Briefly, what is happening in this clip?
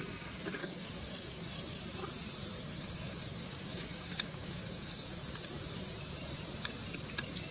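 Steady, high-pitched drone of insects, one unbroken shrill tone.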